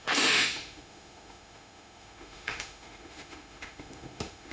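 A metal hand tool clatters down onto a workbench, one sharp ringing hit, followed by a few light clicks of parts being handled on a chainsaw.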